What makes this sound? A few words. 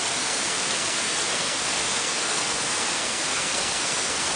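wind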